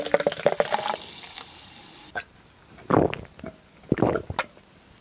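A drink poured from a can into a tall glass, splashing for about a second and a half and then settling into a soft hiss. It is followed by a few swallowing gulps as the glass is drunk from.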